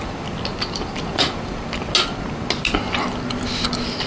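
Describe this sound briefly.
Close-miked chewing of blanched blood cockles, with scattered sharp clicks as a metal spoon scrapes and taps the cockle shells to pry out the meat.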